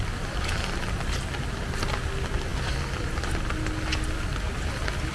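Heavy typhoon rain falling steadily, with a constant low rumble underneath and scattered sharp ticks of drops striking close by.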